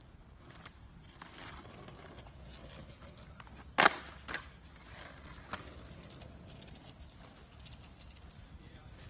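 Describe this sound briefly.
Skateboard wheels rolling on asphalt, broken by sharp pops and clacks of the board as tricks (ollie, heelflip) are popped and landed.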